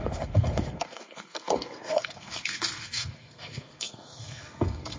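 Handling noise from a camera being taken off its mount and moved closer: a low rumble for about a second, then scattered small clicks and ticks.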